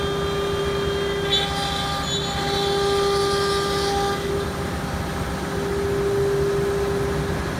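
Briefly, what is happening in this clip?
ATC CNC router's 9 kW spindle running with a steady high whine as its bit cuts through a board panel. A harsher hiss of the cut comes and goes several times as the tool moves through its passes.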